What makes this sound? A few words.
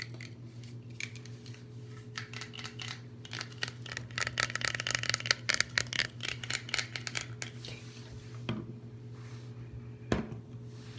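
trophy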